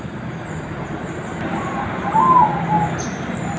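A bird calling in short notes that rise and fall, a faint one a little under one and a half seconds in and a clearer one about two seconds in, over a faint steady low background.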